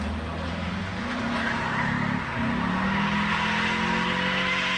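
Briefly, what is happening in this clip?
Car engine revved hard and held at high revs, falling off and climbing again several times, with the tyres squealing as the car slides through tight turns on asphalt.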